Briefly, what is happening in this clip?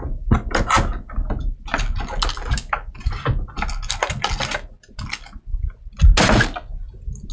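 Trading-card packs being torn open and the cards handled and flicked through: a run of irregular crisp rustles, crinkles and flicks.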